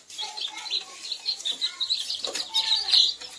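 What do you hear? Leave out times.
Month-old ayam kampung chicks peeping steadily, with softer rising-and-falling calls and many short clicks as they peck feed off the brooder floor.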